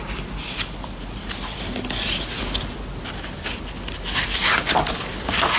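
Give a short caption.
Hardcover picture book being opened and its pages turned.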